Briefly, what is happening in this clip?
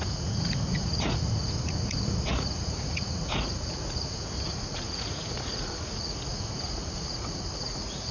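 A steady, high-pitched insect chorus drones throughout.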